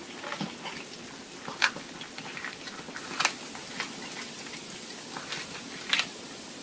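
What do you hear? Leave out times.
A cat chewing, with quiet, irregular crisp crunches and a few louder cracks scattered through.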